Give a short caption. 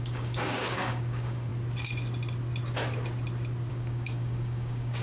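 Small metal parts being handled.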